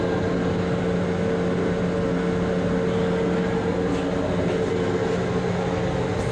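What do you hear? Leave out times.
Steady interior noise of an LIRR M7 electric railcar heard from inside its small restroom: an even rumble under a constant mid-pitched hum.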